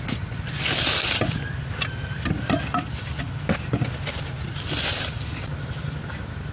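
Hands scraping and brushing loose dirt across an earth floor: two longer swishes, about half a second in and about four and a half seconds in, among scattered small taps and knocks.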